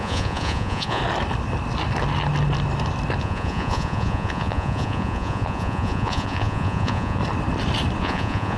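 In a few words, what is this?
wind noise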